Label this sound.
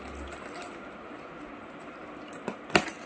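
plastic lid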